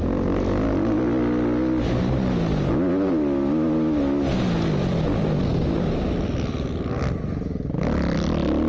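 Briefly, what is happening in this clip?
Motocross bike engine heard on board, very loud, revving up in pitch and dropping back again and again as the rider accelerates through the gears and rolls off the throttle, with a steady rush of noise underneath.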